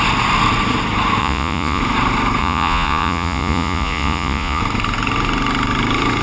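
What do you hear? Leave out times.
Suzuki DR-Z400 dual-sport motorcycle's single-cylinder engine running under way, its pitch rising and falling with the throttle, under a steady rush of wind noise.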